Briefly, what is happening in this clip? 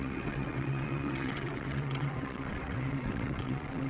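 Mountain bike rolling over paving, a steady low hum with a few small knocks and rattles.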